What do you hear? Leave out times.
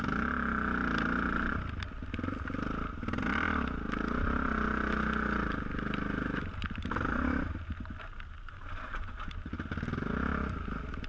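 Dirt bike engine heard from on board the moving bike, its pitch and loudness rising and falling with the throttle, with scattered sharp clatters.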